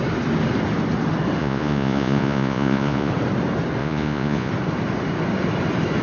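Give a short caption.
Freight train of double-deck car-carrier wagons rolling past close by: a steady rumble of steel wheels on the rails, even and unbroken throughout.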